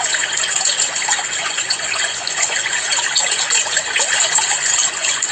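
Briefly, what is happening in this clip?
Water trickling and splashing steadily in a planted aquarium, the splash of the filter's return water falling onto the tank's surface.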